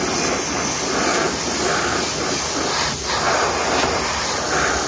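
Airbrush blowing a steady hiss of compressed air while its nozzle is being cleaned.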